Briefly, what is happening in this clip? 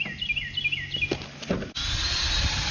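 Power drill driving screws into a wooden floor truss.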